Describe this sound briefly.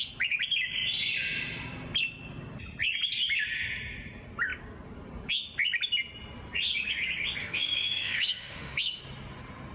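Red-whiskered bulbul singing.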